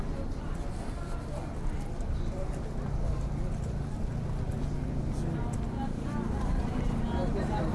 Via Federigi 55047 Querceta (LU) - Italy - A walk at the fair - Fiera di S.Giuseppe, Querceta.
A walk throug the local annual St.Joseph fair; St. Joseph is the patron saint of Querceta. Italian vendors singing, chinese vendors chatting, north african passers-by
Ripa- Pozzi-Ponterosso LU, Italy, 19 March, 11:30